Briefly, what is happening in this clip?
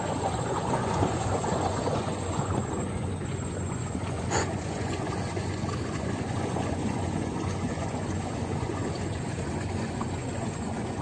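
Steady trickling of running water.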